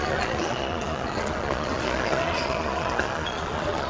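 Pickleball paddles hitting a plastic pickleball during a rally, a few sharp pops heard in a large indoor hall over a steady murmur of voices from the surrounding courts.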